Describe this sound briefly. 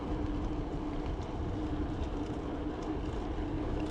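Mountain bike riding along a paved path, heard from a handlebar-mounted camera: a steady hum of the rolling tyres over low wind rumble, with a few brief clicks and rattles from the bike.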